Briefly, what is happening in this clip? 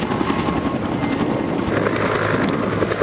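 Helicopter engine and rotor noise heard from on board: a steady, dense noise with a few held tones.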